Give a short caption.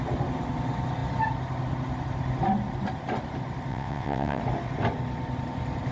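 Heavy truck's diesel engine running steadily at a low, even speed. Over it come a few short metallic clicks and knocks from the hydraulic grapple loader working around the rail.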